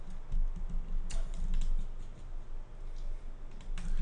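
A small dog's claws clicking and scratching on a hardwood floor: scattered light clicks, with a denser scuffle near the end.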